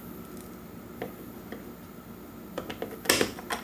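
Small metal screws and a screwdriver being handled against a Roomba's plastic housing: scattered light clicks and taps, with a short cluster of louder clicks about three seconds in.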